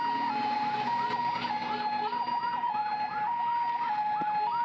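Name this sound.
siren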